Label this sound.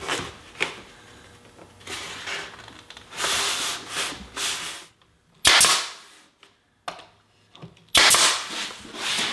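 nail gun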